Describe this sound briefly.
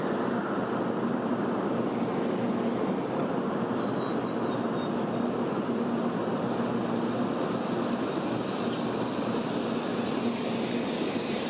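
Tōkaidō Shinkansen train running through the station past the platform: a loud, steady rushing noise with a low hum.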